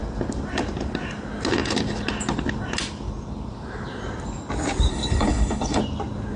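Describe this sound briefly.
Handling clicks and knocks of a Garmin Zumo 395 satnav being fitted into its handlebar cradle.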